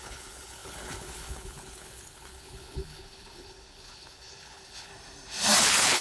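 A small firework rocket launching: a loud hiss lasting under a second near the end. A single short knock sounds about three seconds in.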